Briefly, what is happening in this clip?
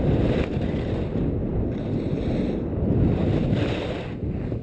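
Wind rushing over the microphone of a skier moving fast downhill.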